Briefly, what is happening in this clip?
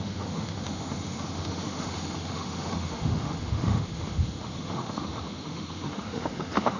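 Seasoned blacktail deer meat sizzling in hot oil in a frying pan.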